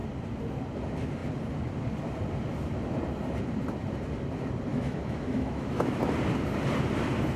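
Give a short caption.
Semboku Rapid Railway 7020-series electric train running at speed, heard from inside the leading car: a steady rumble of wheels on rail with a few clicks.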